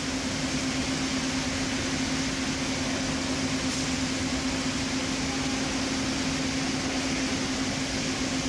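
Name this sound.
workshop machinery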